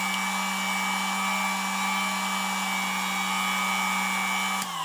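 Dumore sensitive drill press's brushed motor running at speed with a steady whine over a hiss, then winding down about five seconds in, its pitch falling. It has been dropping in speed on its own, which makes the owner think something may be wrong in the motor.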